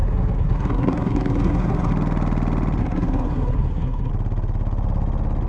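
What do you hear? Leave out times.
Quad bike engine running steadily while riding over sand, with a dense low drone that slowly gets quieter.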